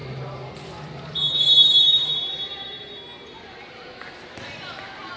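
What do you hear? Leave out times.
Referee's whistle.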